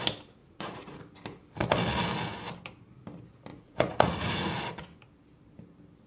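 Kitchen knife drawn through an AnySharp pull-through sharpener's tungsten carbide elements three times, each pull a grinding rasp about a second long that opens with a click, as the blade's edge is ground sharp.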